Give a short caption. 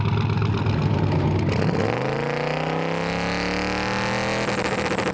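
Drag-race cars' engines revving and accelerating hard, pitch sweeping up and falling away several times, with tires squealing as they spin.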